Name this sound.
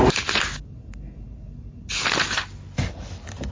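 rustling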